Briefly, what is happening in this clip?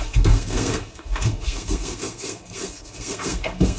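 An 18-inch paint roller on an extension pole rolling paint onto a wall in repeated strokes, a rhythmic rubbing.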